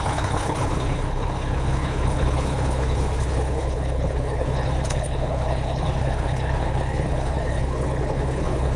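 Diesel semi-truck engine idling steadily, with one short click about four and a half seconds in.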